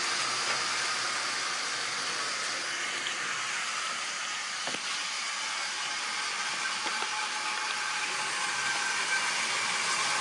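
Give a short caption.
Model railway trains running: the small electric motors whine and the wheels run on the track in a steady whirring noise.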